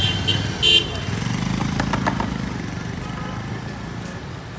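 Street traffic: a steady motor rumble with a few short horn toots in the first second.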